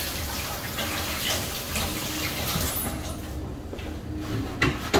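Kitchen tap running as hands are washed under it, shut off about three seconds in, followed by a couple of light knocks.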